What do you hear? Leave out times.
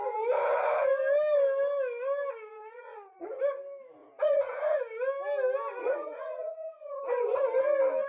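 Two Alaskan Malamutes howling together in long, wavering howls that overlap, with short breaks between rounds.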